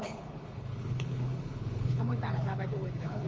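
Indistinct background voices over a steady low hum that swells louder through the middle, with a couple of light clicks.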